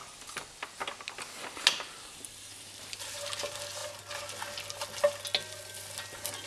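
Chopped onion sizzling in hot oil in an enamelled cast-iron pot, stirred with a wooden spoon that taps and scrapes against the pot in short, irregular clicks.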